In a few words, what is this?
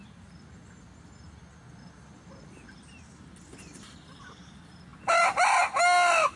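rooster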